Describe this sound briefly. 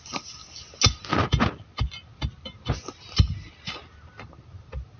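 Iron crowbar tamping soil and stones into the hole around a wooden fence post: a run of irregular knocks and thuds, with soil being pushed in by hand between them.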